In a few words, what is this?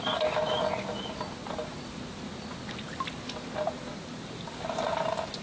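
water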